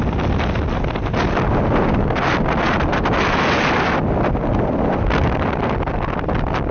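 Heavy wind noise buffeting the microphone, loudest from about two and a half to four seconds in.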